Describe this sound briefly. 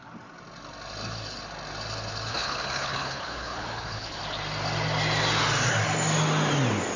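A road vehicle's engine running and growing steadily louder.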